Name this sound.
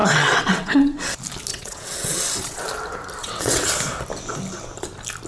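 eating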